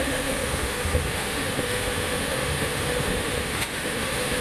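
Steam locomotive heard from inside its cab: a steady hiss of steam over a low, uneven rumble, with one sharp click near the end.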